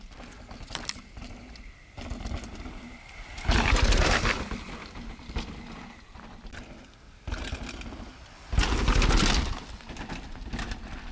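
Mountain bike rolling down a loose dirt trail: tyres crunching on the dirt, with scattered rattles and clicks from the bike. Two loud rushes of noise come about three and a half seconds in and again about eight and a half seconds in.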